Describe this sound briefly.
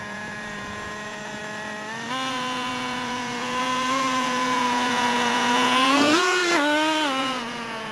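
Small two-stroke nitro engine of a radio-controlled truck running at a steady high buzz, revved up briefly several times as it is driven.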